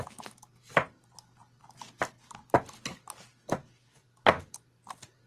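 Computer keyboard keys being struck and slapped irregularly: a dozen or so uneven clacks and knocks, the loudest about four and a half seconds in.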